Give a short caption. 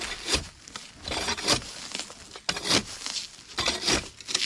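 A steel pitchfork scraping and prying through loose roof gravel and old flat-roofing layers during a tear-off, with boots crunching on the gravel.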